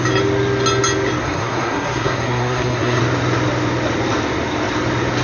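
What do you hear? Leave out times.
Steady low background hum.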